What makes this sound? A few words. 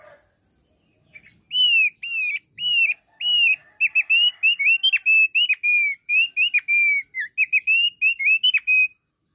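songbird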